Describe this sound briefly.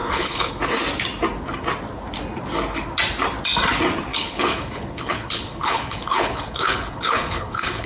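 Close-up chewing of crisp raw vegetables dipped in spicy salad sauce.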